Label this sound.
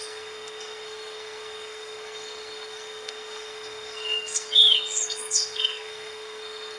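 tone and bird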